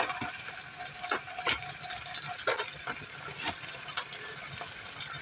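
Black Forest ham steaks sizzling faintly in melted butter in a cast iron frying pan as slices are laid in, with a scatter of short sharp clicks and pops.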